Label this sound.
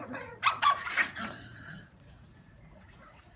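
dog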